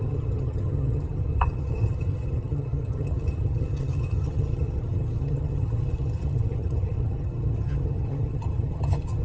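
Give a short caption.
Blue-tongued skink biting and crunching the shell of a quail egg: scattered sharp cracks and clicks.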